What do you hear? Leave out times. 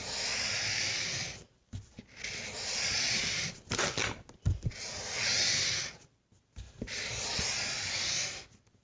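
Drawing strokes scribbling on a sheet of paper close to the microphone.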